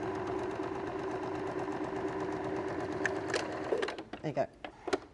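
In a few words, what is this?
sewing machine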